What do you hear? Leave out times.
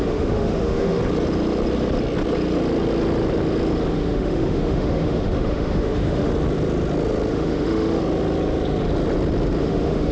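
Racing kart's engine running hard under load, heard loud and close from the kart itself, its pitch wavering up and down as the kart is driven through the corners.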